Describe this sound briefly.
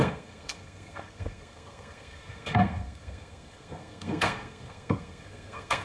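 Separate knocks and clunks of kitchen items being handled and set down on a countertop.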